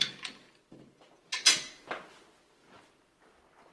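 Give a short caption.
Household handling sounds at a wooden dining table: light footsteps.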